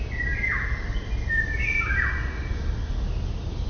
Chem. des Charmettes, Chambéry, France - Loriots aux Charmettes
Dans le bois des Charmettes tout près de Chambéry et relativement abrité des bruits de la ville, chants de loriots et troglodyte mignon.
France métropolitaine, France, 28 April, 10:00